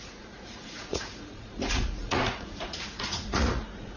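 A few short, soft knocks and thuds at uneven intervals, the loudest about three and a half seconds in.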